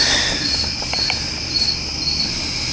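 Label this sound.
cricket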